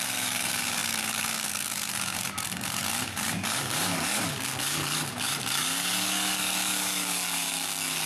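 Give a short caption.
Engine of a lifted mud truck on tractor tires revving hard as it churns through deep mud, the pitch climbing and falling in long sweeps.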